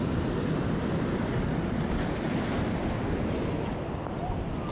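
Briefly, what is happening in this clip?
Wind rumbling on the microphone over small waves breaking and washing up the beach, a steady noisy roar with no clear events.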